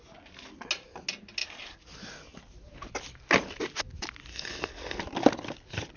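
Irregular rustling with scattered light clicks and knocks, the loudest a little past halfway, as things are handled and moved about.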